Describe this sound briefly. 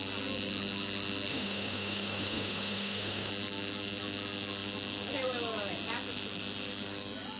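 Electric tattoo machine buzzing steadily while it works ink into the skin of a neck, with faint voices in the room.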